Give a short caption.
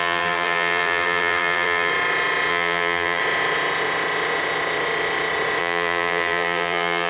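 Enerpac electric hydraulic power unit of a Parker 83C-001 hose crimper running steadily, a mechanical drone with several constant tones.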